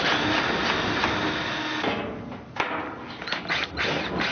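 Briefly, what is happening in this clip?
Cordless drill driving screws through a galvanized metal nesting box into wood framing.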